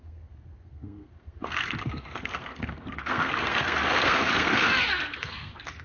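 Mega Bloks plastic building blocks clattering and tumbling out of an upended plastic bag onto carpet, with the bag rustling. The clatter starts about one and a half seconds in and dies away about five and a half seconds in.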